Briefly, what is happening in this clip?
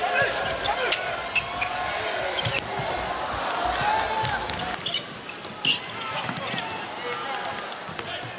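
A handball bouncing and striking the indoor court in a series of short, sharp knocks, over the murmur of voices and crowd noise in a large arena.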